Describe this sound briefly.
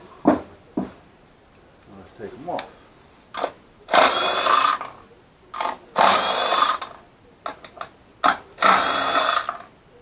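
Power drill driving screws into a wooden board.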